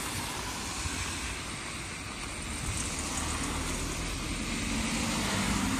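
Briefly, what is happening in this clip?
Heavy rain pouring steadily on a wet street.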